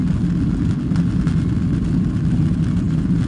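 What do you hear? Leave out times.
Boeing 737 jet engines at takeoff power, heard from inside the cabin during the takeoff roll.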